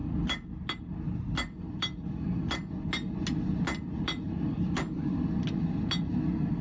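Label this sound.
hammer on anvil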